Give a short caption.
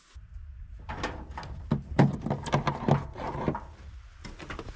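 Footsteps crunching through snow.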